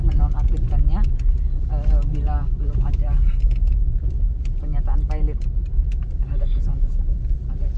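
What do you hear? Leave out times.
Inside the cabin of a car driving over a rough, wet dirt road: a steady low rumble of engine and tyres, broken by frequent short knocks and rattles as the car jolts over the ruts.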